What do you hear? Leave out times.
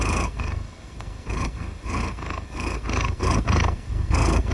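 Siamese cat purring steadily.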